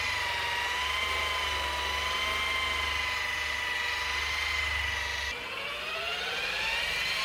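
Electric rotary polisher with a foam pad running against car paint: a steady high motor whine that wavers slightly in pitch. Near the end the whine drops lower and climbs back up over a second or so as the motor speeds up again.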